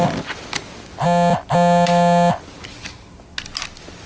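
A cell phone buzzing on vibrate for an incoming call, in short buzzes with the last one the longest, followed by a few light clicks near the end.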